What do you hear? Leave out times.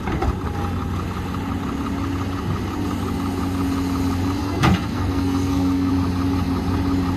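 Heavy diesel engine of earthmoving machinery running steadily, its note shifting slightly now and then, with three short sharp knocks spread through.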